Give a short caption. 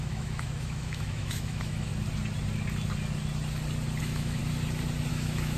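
Backyard koi pond waterfall splashing and trickling into the pond, growing slowly louder as it draws near. A steady low hum runs underneath.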